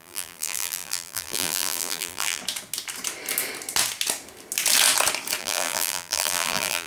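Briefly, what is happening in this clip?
A foil baseball-card pack wrapper crinkling and crackling as it is torn open by hand and peeled off the cards.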